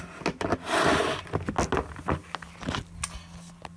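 Handling noise on a tabletop: a short rustle about a second in and several sharp clicks and taps as small objects are moved about, over a faint steady low hum.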